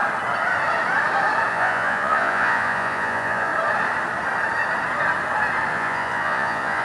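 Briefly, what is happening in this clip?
A dense, unbroken chorus of many animals calling at once, short overlapping honking calls with no break.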